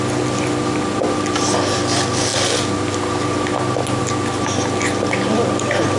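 A toddler chewing and biting an apple: faint wet mouth clicks and smacks, with one sharper click about a second in and a brief crunchy rustle a little later.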